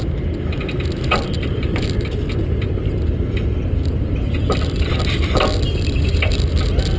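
Bicycle cargo box rolling along a paved path, heard from a camera mounted on it: a steady low rumble with a few sharp clicks and rattles, the loudest about one and a half seconds in and again past five seconds.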